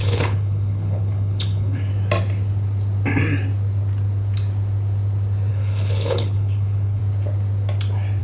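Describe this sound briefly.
Eating from a plate of fish bakso soup: a few short slurps of broth and sharp clicks of a spoon against the plate, spread out over a steady low hum.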